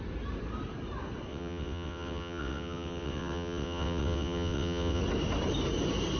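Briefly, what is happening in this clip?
R62A subway train pulling into an elevated station and slowing.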